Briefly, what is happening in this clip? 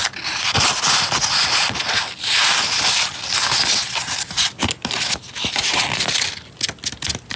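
Small paper tickets handled in stacks: crisp rustling and crinkling as they are shuffled and leafed through by hand, in irregular bursts with sharp snaps of paper.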